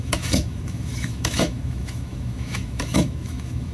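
Tarot cards being shuffled and handled by hand: a few short, sharp card snaps, the loudest about one and a half seconds in and again about three seconds in.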